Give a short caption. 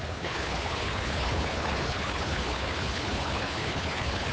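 Water spilling over a weir's gates and down its stepped spillway: a steady, even rushing.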